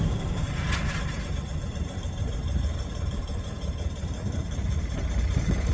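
Yacht's engine running steadily with a low rumble, working the boat backwards off a soft grounding where the keel stuck in mud and reeds. A short click about half a second in.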